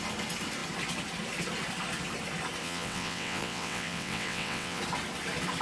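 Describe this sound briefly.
Water running from a bathtub tap into a filling tub, a steady rushing noise.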